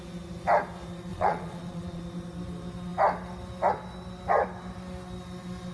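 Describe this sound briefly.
Giant Schnauzer barking at a hovering quadcopter drone: seven sharp barks in groups of two, three and two. The steady hum of the drone's propellers runs underneath.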